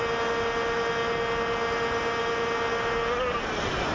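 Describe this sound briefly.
Moped engine running at a steady high note while riding, over rushing wind and road noise.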